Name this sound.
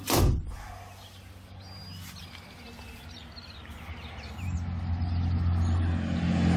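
door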